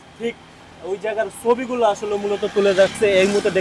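Speech only: a person talking, with a short pause about a second in.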